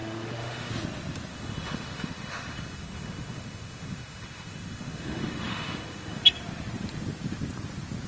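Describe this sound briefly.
Renault Clio RS four-cylinder engine revving and easing off as the car is driven hard through a cone slalom.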